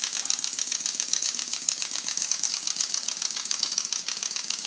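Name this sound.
mechanical toy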